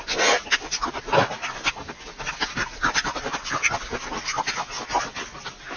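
Close-miked eating sounds: chewing and lip smacking on braised pig's trotter, mixed with gloved hands pulling the sticky glazed skin and meat apart. It comes as many short, irregular clicks and smacks.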